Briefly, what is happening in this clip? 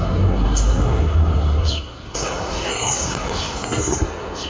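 Garden ambience: small birds chirping in short, falling calls now and then, with a few soft knocks.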